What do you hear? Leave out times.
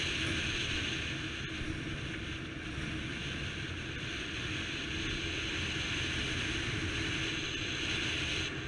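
Wind rushing over an action camera's microphone and tyre hum as a mountain bike rolls fast down an asphalt road.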